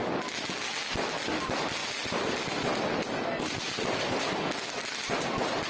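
Massed firework rockets going off together: a continuous hissing rush of launches with many sharp bangs and crackles, coming irregularly and several a second, from bursts overhead.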